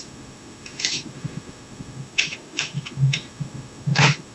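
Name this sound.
card pack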